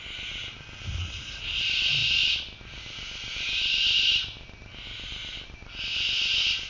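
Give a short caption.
Young barn owls giving long, rasping hisses.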